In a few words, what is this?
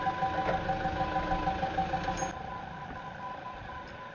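diesel engine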